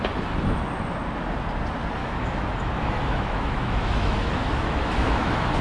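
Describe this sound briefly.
City road traffic.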